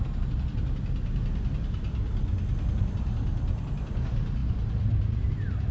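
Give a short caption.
Steady low rumble of wind buffeting an action camera's microphone.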